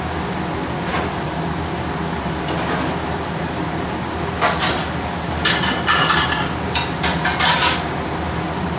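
Kitchen clatter of metal utensils and cookware: a few sharp clinks and knocks with brief ringing, mostly in the second half, over a steady low hum.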